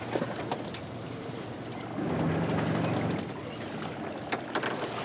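Sea and wind noise on a small fishing boat, with a few light knocks. About two seconds in, a low sound swells louder for about a second, then eases back.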